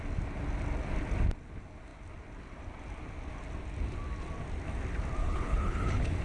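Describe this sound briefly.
Wind rushing over a bicycle-mounted camera's microphone, mixed with road traffic noise while riding.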